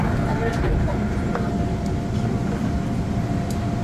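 Inside a Seoul Subway Line 2 train car standing at a station: steady cabin rumble, one thump about a second in, then a thin steady hum.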